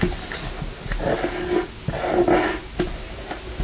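Green origami paper being creased and smoothed by hand on a tabletop: soft taps and rustles, with two brief hazy sounds about a second and two seconds in.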